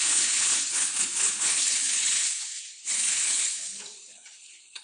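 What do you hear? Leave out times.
Loud hiss of air from the shop press as it is worked to push the hub out of a rear brake drum for a wheel-bearing change.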